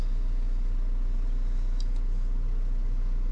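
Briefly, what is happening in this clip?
Dennis Eagle bin lorry's Volvo six-cylinder turbo diesel.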